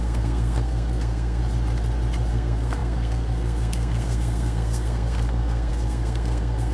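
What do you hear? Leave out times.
Steady low background hum, with a few faint rustles and taps of hands pressing a glue-soaked paper towel onto cardboard.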